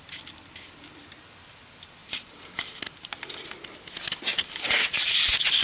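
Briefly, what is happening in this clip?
Handling noise from the phone camera being moved about.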